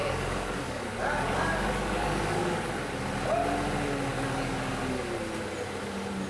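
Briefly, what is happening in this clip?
Cat 50 forklift's engine running under load, its pitch rising and falling as it manoeuvres.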